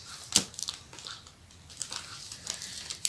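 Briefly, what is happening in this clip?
Small plastic bags of square diamond painting drills faintly rustling and crinkling as they are handled.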